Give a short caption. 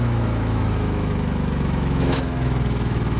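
Small gasoline engine of a chipper-shredder running steadily.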